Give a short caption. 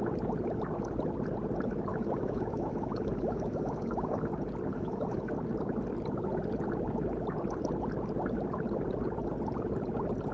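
Steady bubbling water ambience of an aquarium tank, a dense fizzing over a low hum, unchanging throughout.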